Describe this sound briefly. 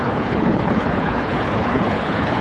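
Steady road-traffic noise from the road bridges crossing the river: an even, continuous hum of passing vehicles.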